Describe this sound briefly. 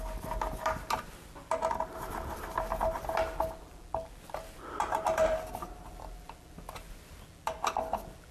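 A hand screwdriver turning small screws into the light-kit cover plate of a Hunter ceiling fan: faint clicks and ticks with short squeaks.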